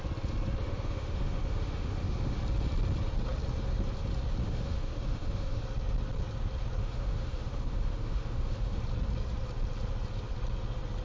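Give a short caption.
A vehicle engine running on the move, with a steady low rumble.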